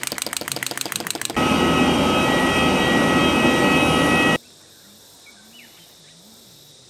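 A wind-up toy's clockwork ticking fast, about ten clicks a second, for about a second and a half. Then the loud whine and rush of a jet airliner's engines for about three seconds, cutting off suddenly, followed by a faint hiss.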